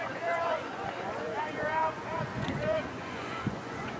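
Girls' voices calling and shouting on the field during play: a run of short, high-pitched calls, too distant to make out as words.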